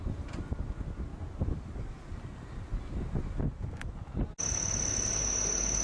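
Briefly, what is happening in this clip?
Wind buffeting the microphone, with scattered clicks.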